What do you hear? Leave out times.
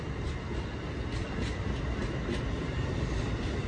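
A train rolling through the station, its wheels clicking over rail joints above a steady rumble.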